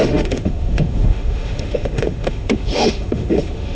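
Hard plastic Otter rod case being opened and a rod lifted out: a series of sharp plastic clacks and knocks from the lid and case, the loudest at the very start, then one about a second in and several more close together past the halfway point.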